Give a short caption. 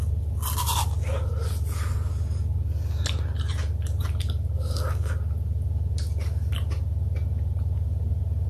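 Biting into and chewing a block of frozen yogurt close to the microphone: a series of short crunches.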